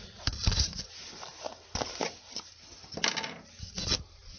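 Plastic screw-on lid of a tub being twisted off and the lid set down on a wooden workbench: a series of sharp clicks and knocks with scratchy plastic handling between them.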